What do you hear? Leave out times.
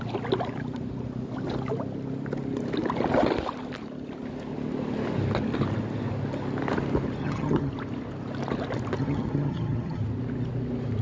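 Wind on the microphone and small waves lapping at the shore, over the steady hum of a Ryobi HPX 1000 spinning reel being cranked as a lure is retrieved.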